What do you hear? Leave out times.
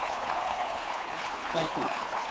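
Audience applauding, starting as the story's punchline ends and slowly tapering off.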